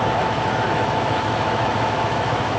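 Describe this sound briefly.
An engine running at idle, a constant high whine over a low steady rumble.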